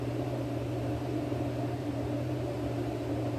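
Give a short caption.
Steady low mechanical hum.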